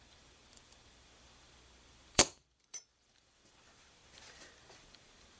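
Center punch struck on a small metal blank lying on an anvil, marking hole centres for drilling: one sharp metallic strike about two seconds in, then a lighter tap about half a second later.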